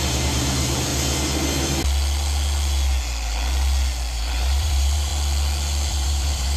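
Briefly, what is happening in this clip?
Dual-action car polisher with a foam pad running steadily on black car paint, working polish to remove holograms.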